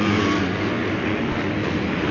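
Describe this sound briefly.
250cc four-stroke motocross bike engines racing, their pitch rising and falling as the riders accelerate and back off around the track.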